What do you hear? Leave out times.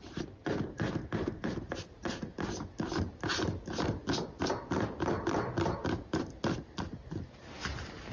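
A brush spreading contact adhesive on leather.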